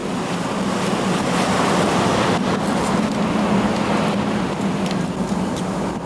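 Ocean surf washing on a beach: a broad, steady rush that swells about one and a half seconds in and eases off again, over a faint steady low hum.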